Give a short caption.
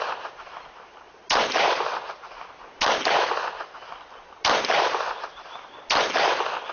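A few sharp clicks.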